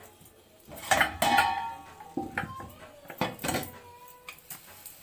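Aluminium pot lid and a metal slotted spoon clattering as the lid is set over a cloth-wrapped pot and the spoon laid on top, a few sharp metallic knocks with brief ringing, the loudest about a second in. The pot is being sealed to steam the pulao on dum.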